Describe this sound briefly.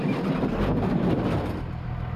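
Aluminum jon boat hull grinding and scraping over gravel as it is pushed along the shore.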